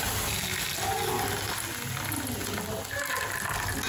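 Hot jaggery syrup fizzing as it is poured from a stainless steel pan through a steel tea strainer into a steel bowl, with a few light clicks of metal near the end.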